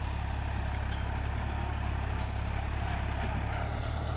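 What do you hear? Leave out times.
Tractor engine running steadily under load, pulling a tractor-drawn potato digger that lifts potatoes out of the soil.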